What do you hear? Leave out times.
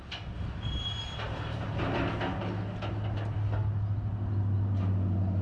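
A truck engine idling steadily, with scattered metal clanks and knocks from work on a steel car-hauler trailer.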